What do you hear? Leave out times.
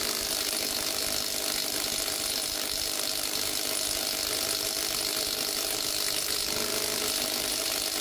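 Bauer brushless 3/8-inch cordless impact wrench hammering on a 30 mm trailer lug nut. It gives two brief blips.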